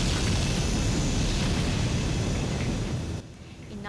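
Jet engine of a supersonic land speed record car at full thrust: a loud, steady rushing noise, heaviest in the low end, that drops away about three and a half seconds in.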